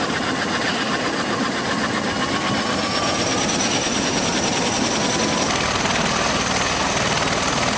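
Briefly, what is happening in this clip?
V-22 Osprey tiltrotor running on the ground in helicopter mode: twin turboshaft engines whining over the steady beat and rush of the proprotors.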